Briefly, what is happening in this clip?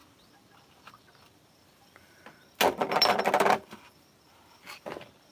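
Objects being handled on a table: a couple of short rustles or scrapes.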